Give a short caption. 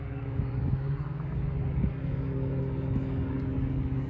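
Airplane flying overhead, its engine drone a steady low hum that grows louder as the plane comes closer, with some wind on the microphone.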